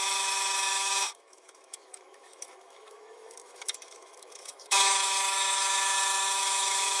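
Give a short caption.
Scroll saw running with a steady pitched hum while cutting fretwork in a thin wooden workpiece.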